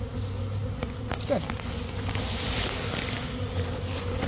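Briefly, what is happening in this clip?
Honey bee swarm buzzing steadily, the cluster sitting on a cut branch laid over a hive box.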